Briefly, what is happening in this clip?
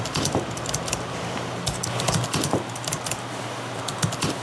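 Typing on a keyboard: irregular key clicks in quick runs and pauses, over a low steady hum.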